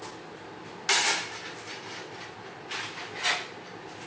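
Short kitchen handling noises as dishes are moved: one brief rush of noise about a second in, and two more close together around three seconds in.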